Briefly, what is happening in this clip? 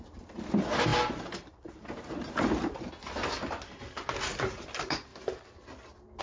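Irregular clattering, knocking and scraping as old brooms, shovels and other junk are picked up, moved and dropped, with a few sharper bangs scattered through.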